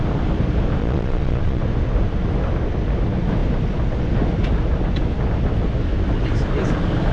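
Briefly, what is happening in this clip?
Steady road and wind noise heard inside a vehicle cab cruising at motorway speed, with a deep, even rumble underneath.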